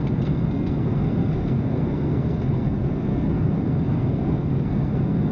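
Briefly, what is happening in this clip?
Steady cabin noise of a Boeing 787-9 at cruise, heard inside the cabin from a window seat beside the wing: the even, low roar of its GE GEnx-1B engine and the airflow over the fuselage, unchanging throughout.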